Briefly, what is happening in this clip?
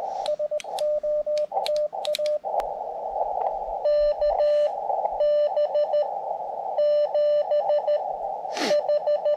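Morse code (CW) from a portable ham radio transceiver, a single steady tone of about 600 Hz keyed in dots and dashes to call CQ.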